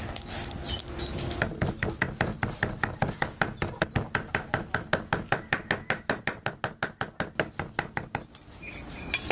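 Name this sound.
cleaver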